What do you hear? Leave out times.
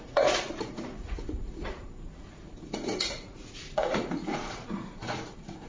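Plastic jars, lids and blade units of a bullet mixer grinder being handled and set down on a table, with a cardboard box moved.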